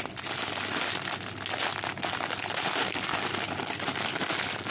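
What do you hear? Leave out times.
Packaging being handled and crinkled: a few short bursts of crinkling.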